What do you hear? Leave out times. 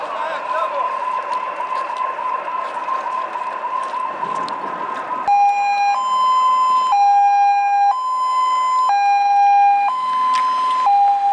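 Ambulance siren passing close: a steady high siren tone.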